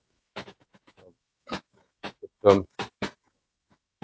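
Footsteps of a man walking across a hard floor: a string of short, faint knocks about two a second, with a brief murmured "um" near the end.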